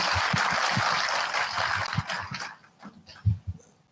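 Audience applause in a hall, fading out over about three seconds, with a few low thumps under it and a louder thump near the end.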